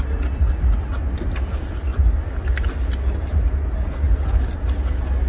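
Wind buffeting the microphone as an uneven low rumble, with a few faint clicks from eating.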